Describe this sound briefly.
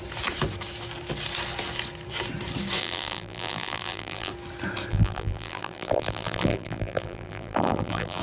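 Insulation being pulled and pushed aside by hand inside a water heater's casing: rustling and scraping, with scattered small clicks and knocks.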